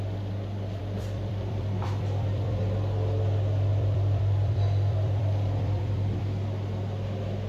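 A steady low hum over a faint even hiss, swelling slightly midway.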